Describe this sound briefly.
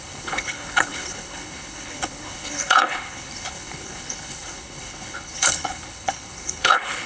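Cleaver chopping through a fish head onto a wooden cutting board.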